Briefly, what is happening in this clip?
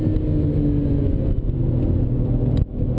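Porsche 911 Carrera S flat-six engine heard from inside the cabin under hard track driving. Its pitch climbs again and again under acceleration and falls back between pulls, over steady road and tyre rumble.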